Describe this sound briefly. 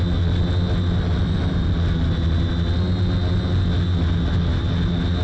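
A quadcopter's four 2212 1000kv brushless motors spinning unbalanced propellers in flight, heard loud and close from a camera on the frame. They make a steady high whine over a low buzz, with brief rises in pitch a few times.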